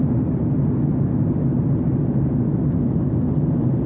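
Steady, low-pitched cabin noise of a jet airliner in cruise flight, heard from a window seat inside the cabin.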